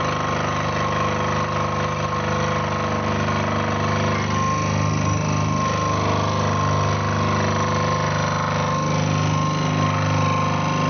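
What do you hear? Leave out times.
Electric scroll saw running steadily, its thin blade stroking up and down as it cuts through a wooden board along a marked line.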